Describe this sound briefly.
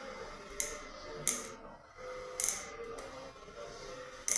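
Orthodontic pliers snapping braces off the teeth.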